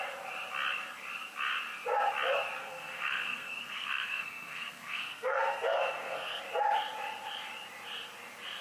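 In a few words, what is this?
dog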